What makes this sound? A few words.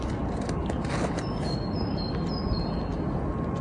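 songbird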